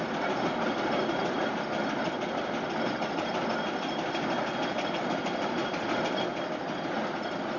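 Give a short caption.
A steam roller hissing steadily from its steam.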